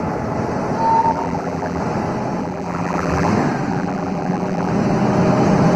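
An engine running steadily under a constant outdoor noise, with one short high tone about half a second in.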